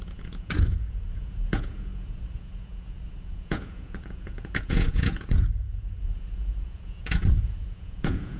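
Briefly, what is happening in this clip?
Aerial firework shells launching and bursting: sharp bangs at irregular intervals, some coming in quick clusters of two or three, over a steady low rumble.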